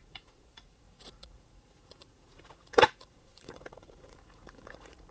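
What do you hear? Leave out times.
Small clicks, taps and crackles of hands working electrical wires with a screwdriver at VFD and motor terminals.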